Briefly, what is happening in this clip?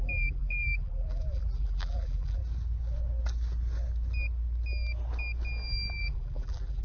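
Handheld metal-detecting pinpointer beeping as it probes a dug hole for a buried target, which is a piece of iron.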